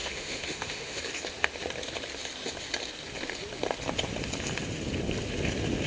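Mountain bike rolling over a dirt and leaf-litter trail: steady tyre noise with scattered small clicks and rattles from the bike, and a low rumble that grows in the second half.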